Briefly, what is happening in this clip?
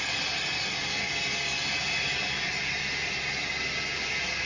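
0 gauge model passenger train running slowly along the track: a steady mechanical rattle of wheels on rail and loco gearing.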